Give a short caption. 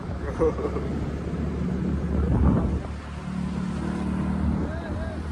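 Motorbike engine running steadily on the move, with wind noise on the microphone. Brief, indistinct voices can be heard over it early on.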